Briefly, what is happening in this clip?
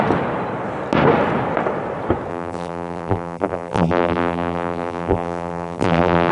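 Aerial fireworks bursting.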